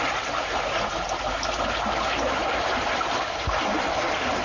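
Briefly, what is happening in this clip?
Shallow water trickling and splashing steadily over rocks in a small rocky stream.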